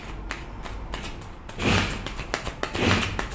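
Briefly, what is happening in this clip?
A deck of oracle cards being shuffled by hand: a run of light card clicks and flicks.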